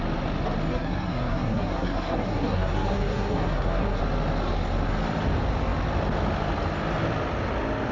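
Nissan Navara NP300 four-wheel-drive ute crawling past along a rutted dirt track, its engine running steadily. The deep low rumble eases about five seconds in as the vehicle comes alongside.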